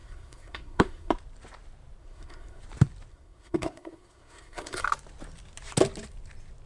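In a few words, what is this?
branches snapping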